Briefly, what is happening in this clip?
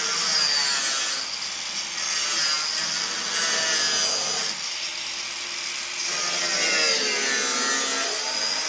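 Angle grinder working the rusted steel door sill of a car, throwing sparks. Its high motor whine runs steadily and drops in pitch several times as the disc is pressed into the metal.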